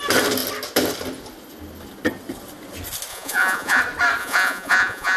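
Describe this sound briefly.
Domestic fowl calling in several runs of quick, repeated notes.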